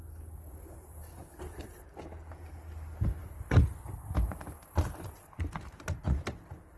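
Footsteps on the old, decaying wooden floor and stairs of a derelict house: quiet at first, then from about halfway a string of knocks, thuds and cracks as the boards take his weight, one heavy thud much louder than the rest.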